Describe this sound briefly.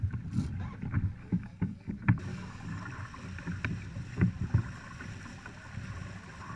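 Wind buffeting the microphone over water rushing along the hull of a Nacra 6.0 catamaran under sail.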